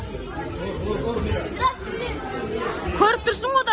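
Spectators' chatter echoing in a large hall, with one voice calling out loudly several times in short bursts near the end.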